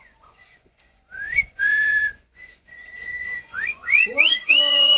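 A run of clear whistled notes: quick upward slurs and held single tones, starting about a second in and growing busier and louder toward the end.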